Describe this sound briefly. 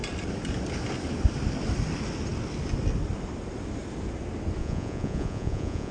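Wind buffeting the microphone over surf washing against jetty rocks, a steady rushing noise.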